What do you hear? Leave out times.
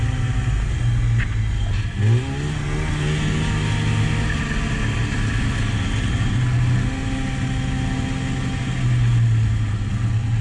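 Two-stroke snowmobile engine heard from the rider's seat while riding a trail.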